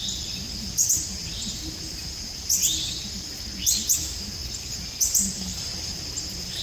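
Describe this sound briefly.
Wild songbirds chirping.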